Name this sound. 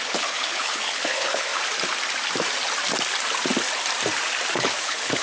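footsteps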